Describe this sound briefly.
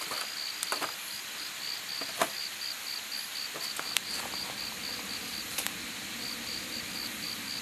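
Split firewood burning in a campfire pit, crackling with sharp pops now and then over a steady hiss.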